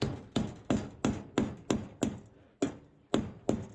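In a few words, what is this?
hammer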